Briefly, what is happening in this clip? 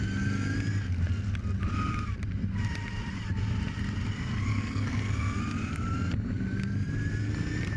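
Racing ride-on lawn mower's engine running hard, a high whine that rises and falls with the throttle and dips briefly several times.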